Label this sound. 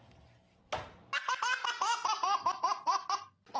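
baby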